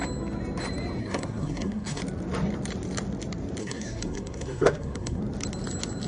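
Packaging being opened by hand: a paper wafer wrapper crinkling and rustling as it is torn and unfolded, in irregular crackles with one louder rustle about five seconds in.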